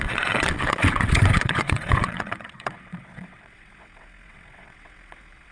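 Onboard sound of an RC plane crashing into brush and tree branches: a loud rush of noise with repeated knocks and scraping for about three seconds, dying away as the propeller stops, then quiet with a few faint ticks.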